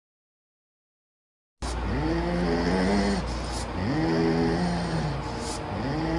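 A serval with a raw chicken drumstick in its mouth growling over its food: three drawn-out low growls, each rising, holding and falling, starting about two seconds in after a silent gap.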